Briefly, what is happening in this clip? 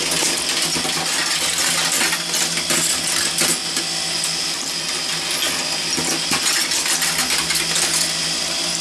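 Meccano marble machine running: glass marbles clicking and rattling against the metal strips and plates of its lift and tracks, over a steady mechanical hum.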